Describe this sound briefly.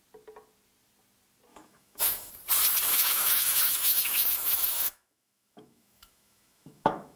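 Compressed-air blow gun blasting dust and chips out of an aluminium vacuum gripper profile.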